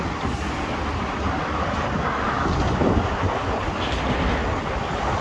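Steady rush of traffic on a busy multi-lane road, heard from a footbridge over it.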